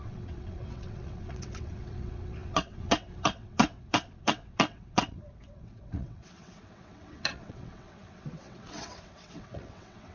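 Eight sharp hammer blows, about three a second, over a steady low hum that cuts off about six seconds in, followed by a few scattered knocks.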